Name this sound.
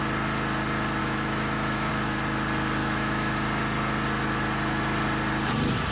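angle grinder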